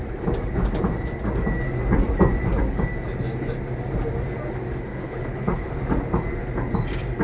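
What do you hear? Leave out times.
Electric rack railcar of the Gornergratbahn running on its Abt rack line, heard from inside the cab.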